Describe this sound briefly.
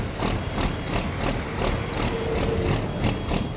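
A big-rig truck's diesel engine idling.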